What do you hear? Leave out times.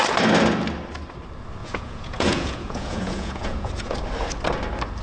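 Glossy 150 gsm paper pages of a bound book rustling, flapping and crackling as the book is flexed and fanned by hand. There are knocks as it is handled against the tabletop.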